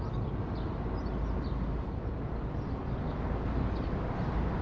August-Baudert-Platz 4, 99423 Weimar, Germany - A long narrative of place in Weimar
*Listen with headphones for best acoustic results.
A busy atmosphere with regular traffic of all kinds and bird life. New textures are formed as wheels ride on cobble stones on the main transit road. The space colors low frequencies and can be reverberant with time.
Major city arrivals and transits take place here. Stereo field is vivid and easily distinguishable.
Recording and monitoring gear: Zoom F4 Field Recorder, LOM MikroUsi Pro, Beyerdynamic DT 770 PRO/ DT 1990 PRO.
Thüringen, Deutschland, 23 July